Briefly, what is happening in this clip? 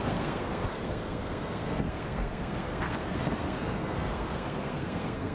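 Creek whitewater rapids rushing close up as a kayak runs through them: a loud, steady churning of water with no let-up.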